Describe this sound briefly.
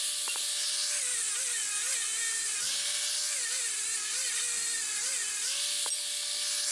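Electric angle grinder with a wire brush starting up and running against the cut ends of steel greenhouse pipe, deburring them.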